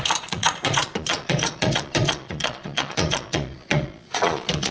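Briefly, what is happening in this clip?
Ratcheting wrench clicking in runs of quick strokes as a bolt is backed out of the front hub, with metal tool clinks between runs.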